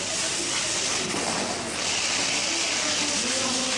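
Voices of several people talking indistinctly over a steady loud hiss that grows louder about halfway through, with a single sharp knock just after the start.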